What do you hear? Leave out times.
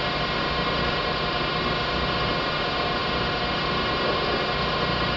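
Steady electrical mains hum with a buzzy edge, an unchanging drone with many overtones and nothing else standing out.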